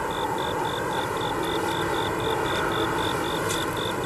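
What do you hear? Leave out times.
Outdoor night ambience.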